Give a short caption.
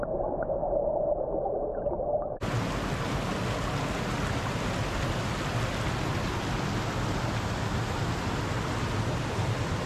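Rushing mountain river water and a small waterfall, a loud steady hiss of flowing water across several cuts.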